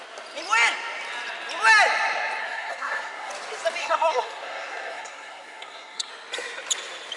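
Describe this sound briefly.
Athletic shoes squeaking in short, arching chirps on a wooden gym floor, with a few sharp knocks, amid voices echoing in a large hall.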